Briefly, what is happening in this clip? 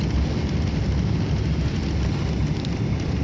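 Airliner jet engines in reverse thrust with the rumble of the landing rollout, heard inside the cabin as a steady low roar that eases gradually as the aircraft slows on the runway.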